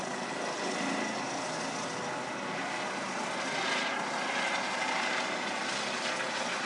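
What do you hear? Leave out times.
Air-rescue helicopter lifting off and climbing away.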